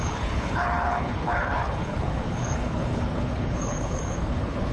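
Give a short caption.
Steady city street traffic noise.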